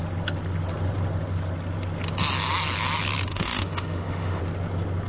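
Small fishing boat's motor running steadily at trolling speed, a low hum. About two seconds in, a loud hiss lasts about a second and a half, with a few faint clicks around it.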